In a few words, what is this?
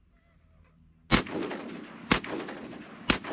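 shotgun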